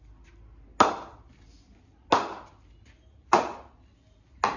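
Ping test on an SS DK Finisher 2 grade 2 English willow cricket bat: a cricket ball bounced on the bat face four times, about one knock every second and a bit. Each knock is sharp and rings away briefly.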